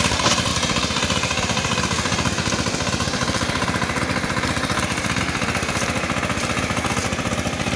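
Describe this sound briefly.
ACI R28 walk-behind power tiller's single-cylinder diesel engine running steadily under load as its rotary blades till wet, muddy soil, with a rapid even chugging; it grows gradually fainter as the tiller moves away.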